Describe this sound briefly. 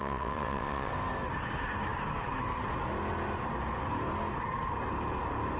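Dirt late model race car's engine heard from onboard at race pace, loud and continuous.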